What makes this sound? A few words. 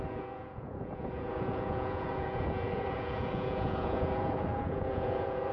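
train horn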